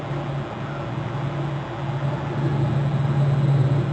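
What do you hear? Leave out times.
Bald eagles trilling.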